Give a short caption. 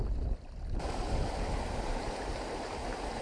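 Gusty wind buffeting the camera microphone as a low uneven rumble.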